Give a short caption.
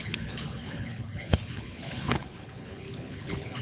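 Small minivet calling: quick series of thin, very high, down-slurred notes, often in twos and threes.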